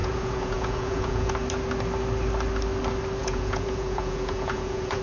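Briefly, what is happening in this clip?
Irregular clicks of keys being pressed on a Sega SC-3000 computer keyboard, over a steady low hum.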